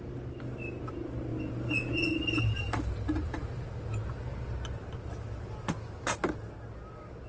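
Metal parts of a hand-lever ID card cutter clicking and knocking as they are handled: a click about two and a half seconds in and a quick run of three knocks around six seconds, the last two the loudest, over a steady low hum.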